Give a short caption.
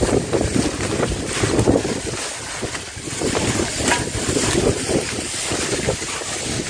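Wind buffeting the microphone in gusts, an uneven rumbling noise that swells and eases.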